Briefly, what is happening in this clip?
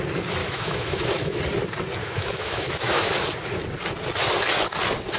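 Wind rushing over the microphone during a fast downhill run on snow, with the hiss and scrape of edges carving the snow.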